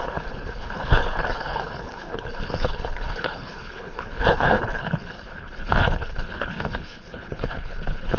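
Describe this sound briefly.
Stand-up paddle strokes.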